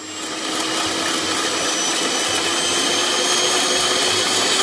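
Electric hand mixer running steadily, its twin beaters whipping batter in a plastic bowl.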